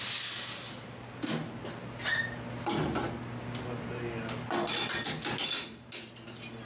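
Clattering and knocking of a pearl-polishing tumbler's drum compartments and plastic bowls being handled, with a dense rushing clatter in the first second. A steady low hum runs underneath.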